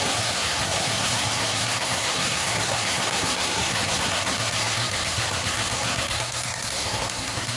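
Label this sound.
motorcycle engine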